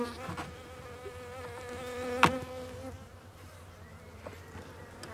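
Honeybees buzzing in a steady, slightly wavering hum around an open hive. About two and a half seconds in comes one sharp click: propolis sealing a frame cracking loose as the frame is levered with a hive tool.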